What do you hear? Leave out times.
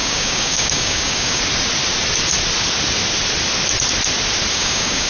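Several faint computer mouse clicks, some in quick pairs like double-clicks, over a steady background hiss.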